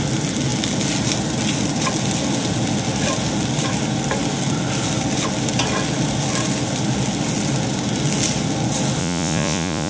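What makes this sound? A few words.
frying food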